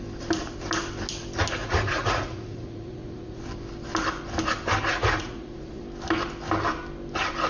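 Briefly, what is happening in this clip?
Chef's knife slicing raw chicken breast on a plastic cutting board: repeated runs of short strokes as the blade scrapes and taps the board, over a steady low hum.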